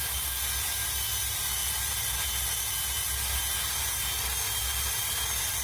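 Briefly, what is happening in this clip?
Electric power tool with a wire wheel running steadily: a continuous motor whine with several high tones over a hiss and a low hum, holding one speed throughout.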